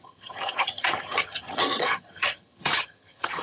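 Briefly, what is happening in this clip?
Small plastic cord-organizer clip and USB cable being handled and the cable pressed into the clip: scattered light clicks and rustles.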